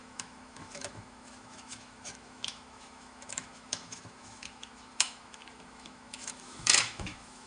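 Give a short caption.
Scattered small clicks and taps of a plastic pry tool against a smartphone's circuit board and triple rear camera module as the module is worked free.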